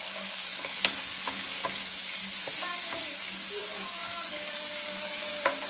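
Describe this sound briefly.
Sliced onions, bell peppers and mushrooms sizzling in oil in a skillet while being stirred with a wooden spoon.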